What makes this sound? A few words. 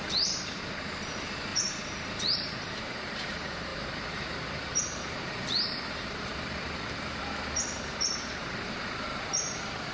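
bird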